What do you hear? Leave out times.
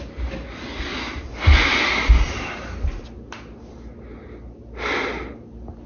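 A person lying face-down breathing out noisily as his back is pressed down by another person's hands.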